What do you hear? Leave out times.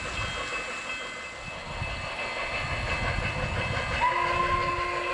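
Model steam locomotive sound system blowing a steam whistle.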